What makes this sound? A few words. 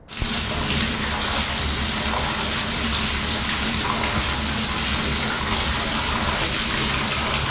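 spa bath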